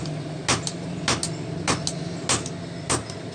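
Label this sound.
hammer on anvil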